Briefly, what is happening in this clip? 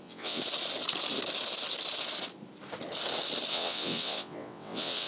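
An aluminum-filled epoxy mold block is rubbed flat on sandpaper over a granite plate, making a gritty rasping hiss.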